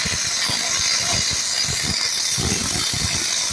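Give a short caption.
Self-shielded flux-cored welding arc (Lincoln Innershield NR-311 wire, 5/64 in) crackling and hissing steadily while running a full-penetration weld on a steel beam's bottom flange.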